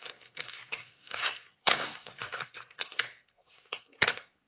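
Clear plastic soft-bait bag crinkling and rustling as it is handled and pulled open, in a run of crackles and sharp snaps, loudest about two seconds in.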